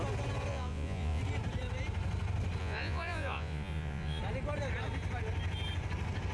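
Steady low engine rumble and road noise heard from inside a bus, with passengers' voices talking over it in snatches.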